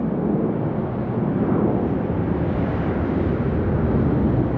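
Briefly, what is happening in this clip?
Twin jet engines of a Frontier Airlines Airbus A320-family airliner at takeoff thrust, a loud, steady roar as it lifts off and climbs away.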